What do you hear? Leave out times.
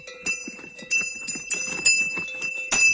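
Loaded pack mules walking past on a stony trail: hooves clopping on rock and the bells hung at their necks ringing steadily as they go.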